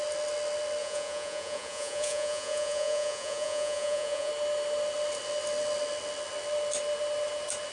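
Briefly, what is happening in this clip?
Alfawise U10 3D printer's hotend cooling fan and extruder running while filament feeds out of the nozzle: a steady whine over even fan noise, with a few faint clicks.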